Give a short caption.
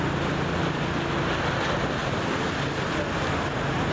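Ocean surf breaking and washing over the jetty rocks, a steady dense rush, with wind buffeting the microphone.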